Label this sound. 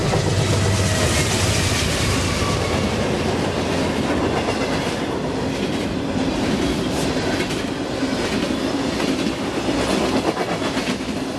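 freight train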